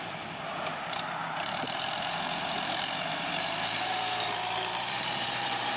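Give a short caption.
Kubota M9540 tractor's four-cylinder diesel engine working under load as its front blade pushes soil and gravel, the engine note rising and falling with the load.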